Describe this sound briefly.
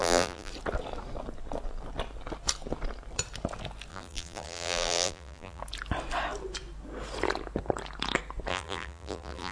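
Close-miked eating of thick spicy noodles: repeated loud slurps of noodle strands, with wet chewing and short sharp mouth clicks and smacks between them.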